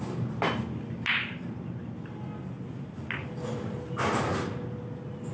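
Snooker shot: the cue tip strikes the cue ball about half a second in, and a sharp ball-on-ball clack with a short ring follows a moment later. A smaller click and a brief burst of noise come later, over a low murmur of voices.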